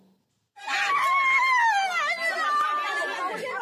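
A woman crying out in a loud, high-pitched wail that slowly falls in pitch, starting about a second in, with other people talking around her.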